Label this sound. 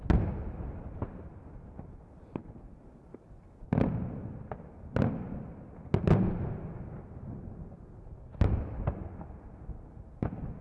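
fireworks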